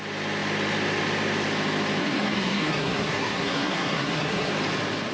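Wood-Mizer portable band sawmill running steadily, a low engine hum under a broad hiss, cutting off suddenly just before the end.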